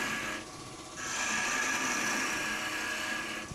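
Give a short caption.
Turning tool cutting a small wooden finial spinning on a wood lathe.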